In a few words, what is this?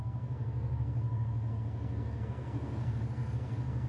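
diesel locomotive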